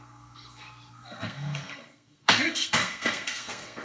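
A sharp, loud knock about two and a half seconds in, followed by about a second of clattering with several smaller knocks.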